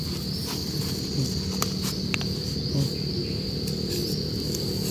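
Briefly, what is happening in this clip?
Steady high-pitched insect drone, with scattered soft clicks and scrapes of a wooden stick digging into dry soil.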